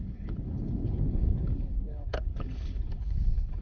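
Low, steady rumble of wind on the microphone and choppy water against a fishing boat's hull, with a brief voice a little over two seconds in.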